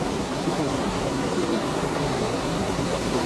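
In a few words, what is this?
waterfall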